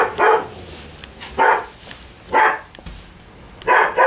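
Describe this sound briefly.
Dog barking over and over in runs of two to five barks, separated by short pauses. The barking breaks off abruptly and starts again a few times.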